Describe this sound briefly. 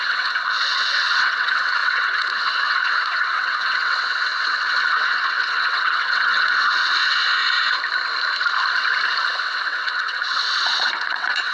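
Underwater hiss and crackle picked up by a camera in its dive housing, with about half a dozen louder bursts of bubbling from a scuba diver's exhaled breath through the regulator.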